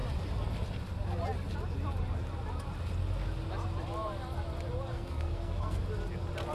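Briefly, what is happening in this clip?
Chevrolet Corvette's V8 running at low speed as the car drives slowly away, a steady low rumble under crowd chatter.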